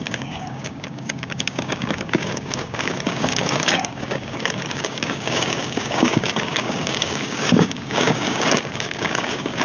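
Plastic bags and sleeves crinkling with papers rustling as hands dig through and shift a stack of collected programs and photos: a steady run of irregular crackles, with louder rustles about three and a half and seven and a half seconds in.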